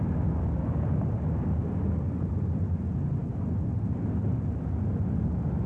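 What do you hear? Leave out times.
Steady traffic noise from cars on a busy city boulevard, heard through a lo-fi early reel-to-reel videotape recording.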